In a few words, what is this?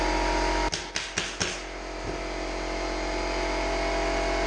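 staple gun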